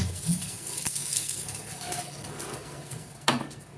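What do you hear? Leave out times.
Metal pans and utensils clinking and knocking on a commercial gas range over a steady low hum.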